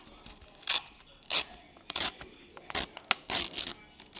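Sheet of yellow paper being torn by hand in a series of short rips and crinkles, about one every half second, with a sharper crack a little past three seconds in.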